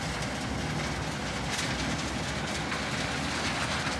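Doppstadt SM-620-K Plus trommel screen running: a steady machine hum under a constant rattle and patter of sand and stones tumbling through the rotating drum and spilling off the conveyors.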